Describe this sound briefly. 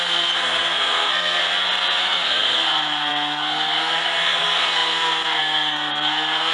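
Polaris snowmobile engine running as the sled rides along a snowy trail.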